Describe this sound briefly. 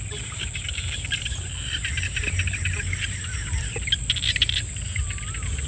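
Rural outdoor chorus of insects and frogs, rising and falling in swells, with a few short chirps. Close eating sounds sit over it: chopsticks clicking on bowls and slurping.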